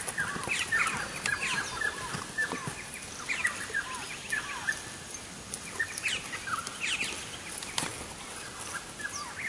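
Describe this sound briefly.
Birds calling throughout, many short falling calls overlapping one another, over the soft, scattered hoofbeats of a horse moving on grass.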